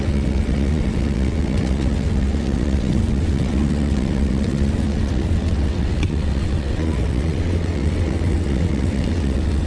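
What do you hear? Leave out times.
An engine running steadily: a continuous low droning hum with a slight drift in pitch.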